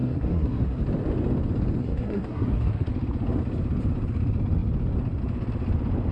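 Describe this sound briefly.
Dirt bike engine running steadily as the bike rides down a rough, rocky trail, with occasional knocks from the ground.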